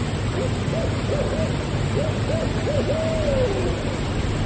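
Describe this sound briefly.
Owl hooting faintly in the distance.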